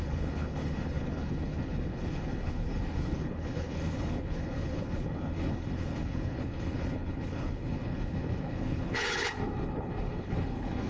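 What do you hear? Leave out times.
Steady low rumble of a moving vehicle.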